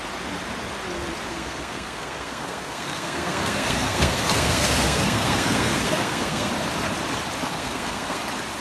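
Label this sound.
wind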